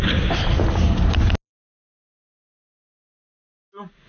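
Low rumble of wind on the camera microphone with a few clicks, cutting off suddenly about one and a half seconds in to dead silence.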